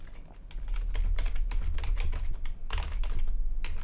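Typing on a computer keyboard: a quick run of key clicks, several a second, as a search phrase is typed out, picking up after about half a second. A steady low hum sits under the clicks.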